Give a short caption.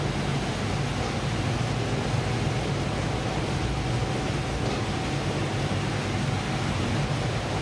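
Steady din of a fishing boat's fish-processing deck: conveyors and processing machinery running, with water running from the wash hoses and a faint steady hum underneath.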